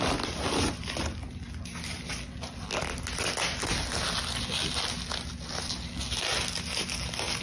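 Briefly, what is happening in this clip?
A cardboard box being opened by hand.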